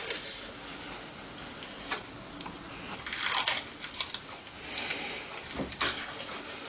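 Soft, wet tearing and squishing as the thin membrane is peeled off a raw lamb's liver, in a few faint scattered bursts, the clearest about three seconds in.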